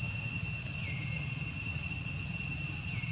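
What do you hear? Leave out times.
Steady high-pitched insect chorus.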